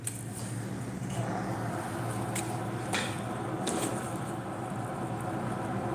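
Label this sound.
forge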